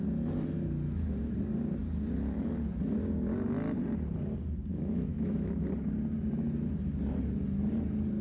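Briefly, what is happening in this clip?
ATV engine running under load on a dirt trail, its revs rising and falling as the throttle is worked.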